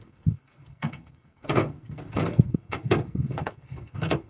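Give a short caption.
A hand staple gun firing staples through clear plastic sheeting into a timber frame: several sharp snaps.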